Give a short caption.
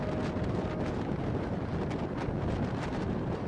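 Passenger train running at speed, heard from a carriage window: a steady rumble of wheels on rail mixed with wind rushing over the microphone, with scattered clicks.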